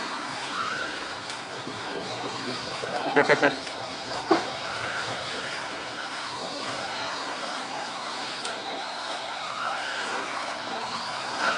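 Electric slot car motors whining as several cars lap a multi-lane slot car track, the pitch rising and falling over and over as the cars speed up on the straights and slow for the corners. A brief louder burst stands out about three and a half seconds in.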